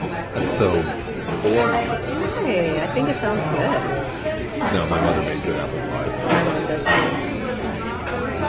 neoscenes: Bill Johnsons Big Apple Steakhouse